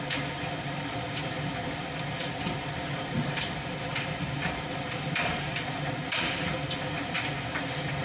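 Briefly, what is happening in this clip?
Miele PT 5136 tumble dryer running mid-cycle: a steady hum from the motor and turning drum.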